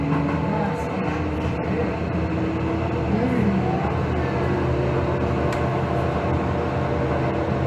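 Steady low electrical hum from a standing B100S light rail car, a 750 V DC car with a camshaft controller, with a few brief wavering tones over it.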